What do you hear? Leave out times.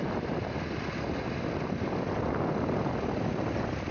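John Deere 5405 tractor's diesel engine running under load as it pulls a rotavator through the soil.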